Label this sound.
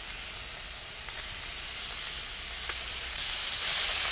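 frying meat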